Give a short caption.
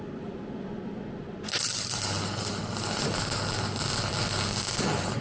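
MIG welder arc crackling on car body sheet steel.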